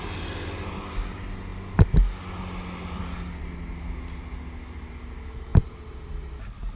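An engine running steadily with a low hum, broken by two sharp knocks, about two seconds in and again near six seconds. The hum fades near the end, giving way to scattered bumps.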